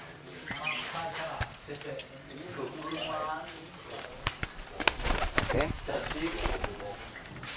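Domestic pigeon cooing in short pitched calls: a newly paired male courting and driving his hen. A few sharp clicks and knocks come about halfway through.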